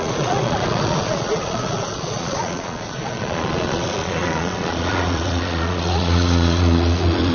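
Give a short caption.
Twin-engine turboprop airplane flying a display pass, its engines and propellers droning steadily.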